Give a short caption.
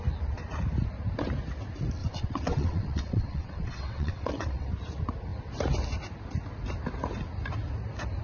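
Tennis rally.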